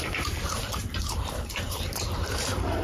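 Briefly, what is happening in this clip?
Close-miked chewing and crunching of food, with irregular wet mouth clicks and bites, as two people eat with their hands.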